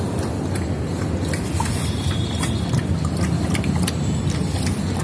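A dog lapping milk from a small bowl: a run of quick, irregular wet clicks and licks, over a steady low background rumble.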